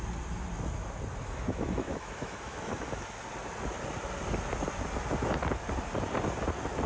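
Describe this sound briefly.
A vehicle driving on a rough gravel road: tyre and road rumble with wind buffeting the microphone, and frequent knocks and rattles from the bumps.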